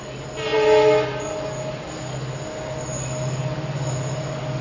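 Indian Railways locomotive horn giving one short blast, under a second long, about half a second in, over the steady low rumble of a train running.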